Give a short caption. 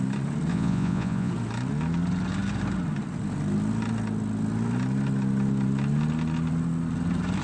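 A 1954 Evinrude Fleetwin 7.5 hp two-cylinder two-stroke outboard runs in a test tank. The throttle is worked down and back up several times, so engine speed falls and rises again, and it picks up quickly each time.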